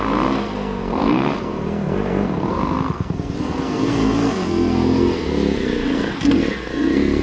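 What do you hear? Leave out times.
Snow bike engine running and revving as the bike rides through deep snow, its pitch rising and falling with the throttle.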